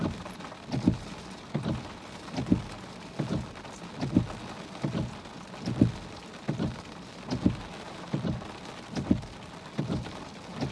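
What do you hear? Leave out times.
Heavy rain on a car's windshield and body, a steady hiss.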